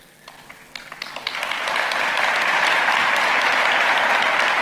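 Audience applauding: a few scattered claps from about half a second in swell into full, steady applause by about two seconds in.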